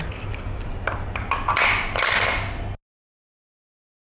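A handful of wooden spindles clattering against each other and into a compartment of a wooden spindle box, with light clicks and then two louder clatters about two seconds in. The sound cuts off abruptly near the end.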